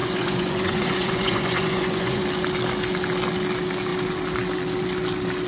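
Breaded catfish fillets sizzling in hot oil in a frying pan: a steady crackling hiss, with a faint steady hum beneath it. It cuts off suddenly near the end.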